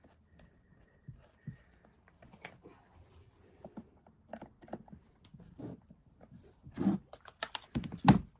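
Light clicks and taps of a Stihl chainsaw body and hand tools being handled, with a few louder knocks near the end.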